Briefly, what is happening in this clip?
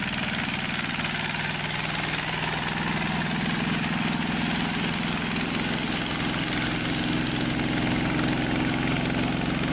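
Tractor engine and pumpkin seed harvester running steadily, a droning hum.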